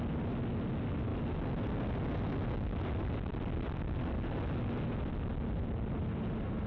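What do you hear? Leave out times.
Loud, steady rush of wind and propeller noise on the onboard camera microphone of an FPV model aircraft in flight, with a faint motor hum that comes and goes.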